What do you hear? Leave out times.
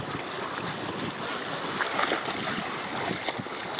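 Wind buffeting the microphone over choppy sea, with water lapping and a few sharper splashes.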